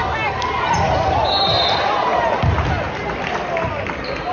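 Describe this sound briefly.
A basketball being dribbled and bouncing on a hardwood gym floor during a game, against steady chatter from spectators, echoing in a large gymnasium.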